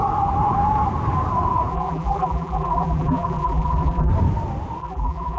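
Strong wind howling: a wavering whistle held around one pitch over a low, gusty rumble, with a stronger gust about four seconds in.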